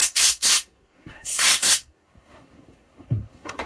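Short blasts of compressed air blowing drilling swarf off a freshly drilled part: a quick run of hissing bursts in the first second, then two more just before the two-second mark. A light knock and a couple of clicks follow near the end.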